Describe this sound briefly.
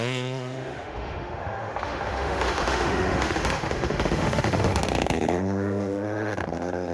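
Rally car engines at hard throttle, revs climbing and dropping again and again through gear changes and lifts.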